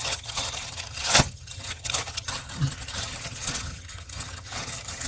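Packaging being torn open and crinkled by hand: a steady crackling of small tears and rustles, with one louder tear about one and a half seconds in.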